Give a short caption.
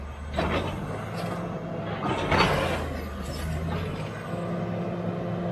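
Caterpillar D7G crawler bulldozer's six-cylinder diesel engine running under load as the dozer shoves its blade against a large boulder, the engine note shifting as it works.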